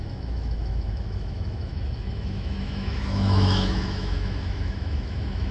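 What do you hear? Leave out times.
Steady low rumble with a faint hum in a car's cabin, as from the car's engine or its running.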